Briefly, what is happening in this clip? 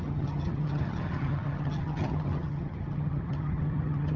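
Blackpool Western Train heritage tram 733 running along the promenade tramway, heard from inside its rear saloon car: a steady low rumble of wheels on rail and running gear, with a few faint clicks.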